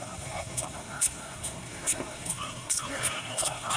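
A toddler running and kicking a small plastic ball on brick paving: irregular sharp taps, about a dozen in four seconds, with short squeaky tones that rise and fall among them.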